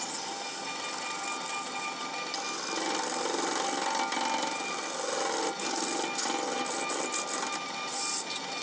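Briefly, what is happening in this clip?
Wood lathe spinning a wooden spindle while a turning tool cuts into it: the steady hum of the machine under the hissing scrape of shavings being cut away, the cutting noise swelling and easing as the tool works.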